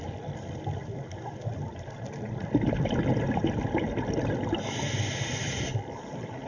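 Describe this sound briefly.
Scuba breathing heard underwater through the regulator: three short hisses of air drawn through the demand valve, between longer low gurgles of exhaled bubbles.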